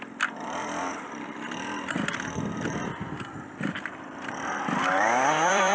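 Small two-stroke petrol engine of a large-scale Losi Desert RC buggy being cranked, with irregular knocks and coughs, then catching about four and a half seconds in and rising in pitch to a steady run. It is a cold start on a chilly day.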